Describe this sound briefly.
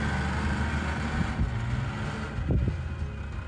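Engine of a small off-road vehicle running as it comes along a trail through deep snow.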